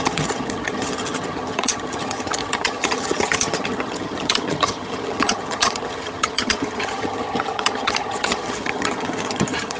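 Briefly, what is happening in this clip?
Light, irregular clicks and taps of small white board spacers being handled and pressed into the gap between a canvas and its float frame.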